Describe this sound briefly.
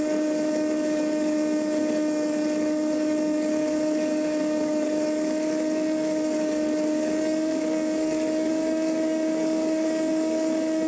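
Cessna 172N's four-cylinder Lycoming engine and propeller in cruise flight, a steady drone with a strong hum, mixed with rushing air past the camera outside the fuselage.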